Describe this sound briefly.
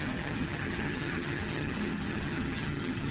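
Diesel locomotive engine running close by, a loud steady rumble with a low hum, along with the general noise of the train.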